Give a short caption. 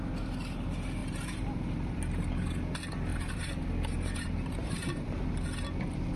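Diesel engines of earthmoving loaders working in snow: a steady engine hum with scattered clanks and knocks.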